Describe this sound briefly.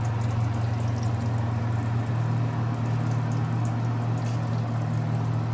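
Hot frying fat (coconut oil, bacon grease and butter) sizzling and crackling steadily in a cast-iron skillet, with small pops here and there over a steady low hum.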